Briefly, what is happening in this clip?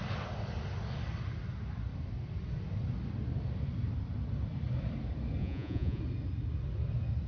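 Private jet's twin rear-mounted jet engines on the takeoff roll.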